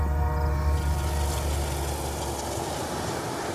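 Freight train rumbling past, with a long steady horn blast that fades out about halfway through.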